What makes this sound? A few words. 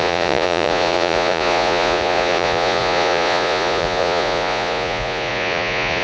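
jet engine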